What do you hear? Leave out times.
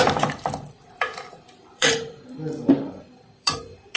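Metal ladle clinking and scraping against the inside of a metal cooking pot while stew is scooped out.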